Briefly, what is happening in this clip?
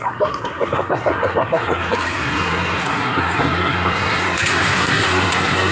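Aseel rooster clucking.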